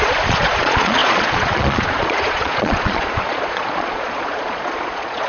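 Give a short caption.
River water rippling and lapping against the hull of a canoe, with many small splashes and knocks.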